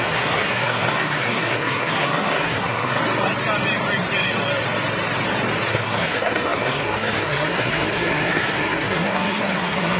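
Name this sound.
floatplane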